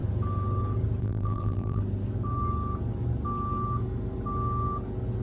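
A back-up alarm beeping steadily about once a second, each beep about half a second long, over the low, steady running of a diesel-type engine.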